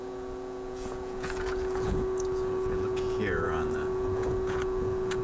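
A steady hum from a powered-up Philips 922 vacuum-tube radio on the bench, with a faint voice over it and a thump about two seconds in.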